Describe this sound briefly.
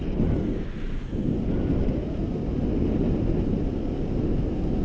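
Airflow buffeting the camera microphone in flight under a tandem paraglider.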